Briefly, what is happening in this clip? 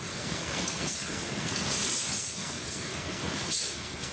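Loaded coal train rolling slowly past: the steady rumble of heavy freight cars on the rails, with high wheel squeal coming and going.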